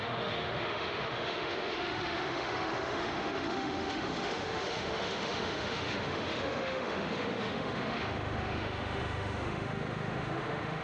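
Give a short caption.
Boeing 777-200ER's Pratt & Whitney PW4000-series turbofans on landing approach.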